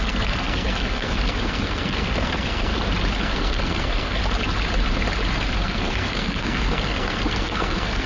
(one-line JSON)
{"title": "cologne, breite strasse, dumont brunnen", "date": "2008-08-02 14:24:00", "description": "das laute plätschern des dumont brunnens, nachmittags in windiger wettersituation\nsoundmap nrw: social ambiences/ listen to the people - in & outdoor nearfield recordings", "latitude": "50.94", "longitude": "6.95", "altitude": "52", "timezone": "Europe/Berlin"}